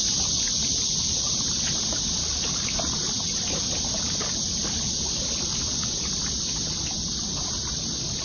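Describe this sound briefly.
Small river waves lapping and splashing irregularly against a rocky bank, over a steady high hiss.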